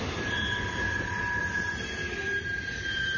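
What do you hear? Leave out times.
Freight train of open-top trash cars rolling past: a steady rumble of steel wheels on rail, with high-pitched wheel squeals coming and going and a few sharp clicks.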